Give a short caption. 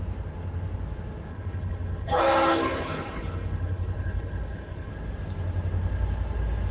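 Two QUBE G-class diesel-electric locomotives approach hauling a container freight train.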